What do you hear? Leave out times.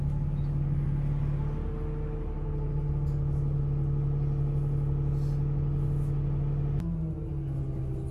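A city bus's motor and drivetrain running while it drives, heard from inside the cabin as a steady low rumble with a humming drone.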